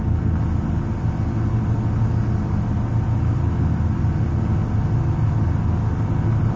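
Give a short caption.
Steady low rumbling drone built of several held low tones, with a couple of faint clicks.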